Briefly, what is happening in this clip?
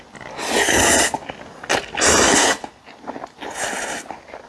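Close-miked slurping of instant cup ramen noodles.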